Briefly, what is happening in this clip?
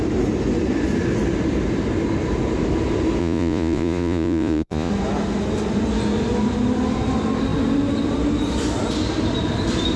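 Mumbai suburban electric local train (EMU).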